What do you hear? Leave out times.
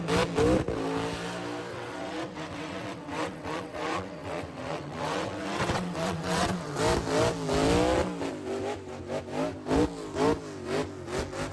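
Burnout car's engine revved hard and repeatedly during a smoky tyre-spinning burnout.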